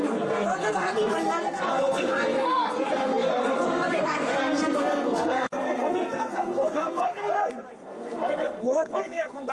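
Several men talking over one another in unclear, overlapping chatter. The sound breaks off for an instant about six seconds in, and a second scene of voices follows.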